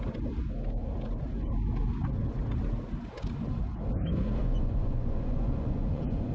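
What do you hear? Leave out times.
Off-road vehicle driving on the trail: a steady low rumble of engine and tyres with wind buffeting the microphone, in sped-up footage.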